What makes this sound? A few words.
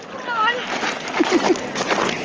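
fish splash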